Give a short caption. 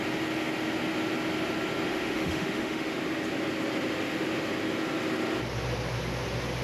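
Steady machinery hum inside an ice plant.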